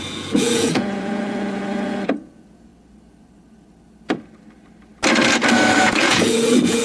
Sound effects > Objects / House appliances
Printing an 8 page Homework assignment on the Canon TS3720 printer. In all, 8 pieces of paper were printed. To get this sound, my printer expert friend placed two small microphones inside the printer facing away from each other. Please do not attempt this yourself. I had a technician assist me in getting these recordings. Thank you.